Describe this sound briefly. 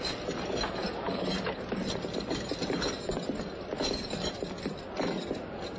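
Irregular footsteps and knocks on wooden stairs and boards as men climb onto a wooden gallows platform, over a steady clattering background.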